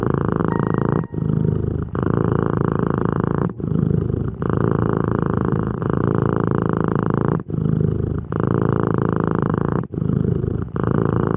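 Tabby cat purring loudly and steadily, with a short break at each turn of breath about every two and a half seconds.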